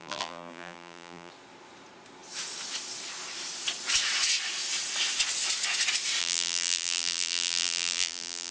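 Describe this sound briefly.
A stream of compressed gas hissing from a hose, used to dry rinsed glass coverslip containers.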